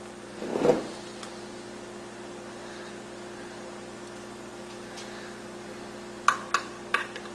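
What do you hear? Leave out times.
Metal spoon clinking and scraping against a glass baking dish as pudding is spread.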